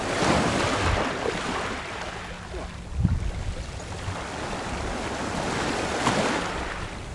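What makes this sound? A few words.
sea waves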